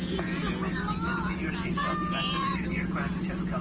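Jet airliner on the runway just after landing, heard from inside the cabin: a steady engine hum holding one pitch over a low rumble.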